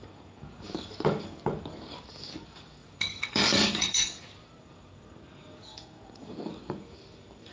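Kitchen utensils and dishes clinking and tapping on glass as a glazed panettone is cut and served, with a knife, a cake server and a plate knocking against the glass tabletop. Scattered taps come first, a loud burst of clatter comes about three and a half seconds in, and a few lighter taps follow.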